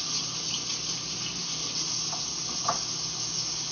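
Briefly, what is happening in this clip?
Kitchen sink faucet turned on and running in a steady hiss while hands are washed under it; it starts abruptly.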